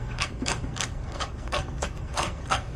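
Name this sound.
sandpaper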